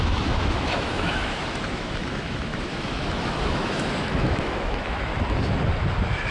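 Surf washing up onto a sandy beach, with wind buffeting the microphone in a steady low rumble.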